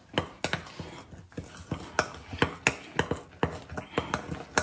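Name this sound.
fork stirring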